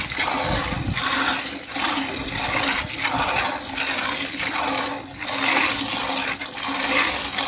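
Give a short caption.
Cow being milked by hand: streams of milk squirting in a quick, even rhythm into a plastic bucket that already holds milk.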